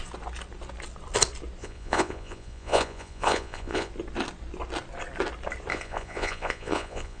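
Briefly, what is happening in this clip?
Eating sounds from seafood stew: chewing and mouth noises, with many small clicks of chopsticks and scallop shells against the glass dish.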